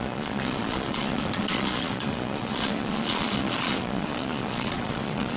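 Aluminium foil lid being pressed and crimped onto a foil container, giving a few faint crinkles and rustles over a steady low background hum.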